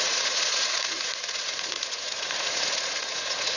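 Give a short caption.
Onions, dried red chillies and spices frying in a clay pot, a steady sizzle.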